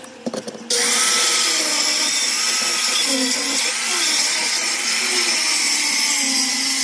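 Circular saw cutting through the stucco wall into the wood framing behind it, starting about half a second in: a loud steady whine with gritty noise, its pitch wavering up and down as it runs.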